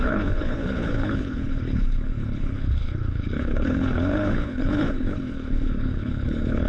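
Sport quad bike's engine running hard under load, its pitch rising and falling again and again as the throttle is worked, with some clattering from the machine over rough dirt.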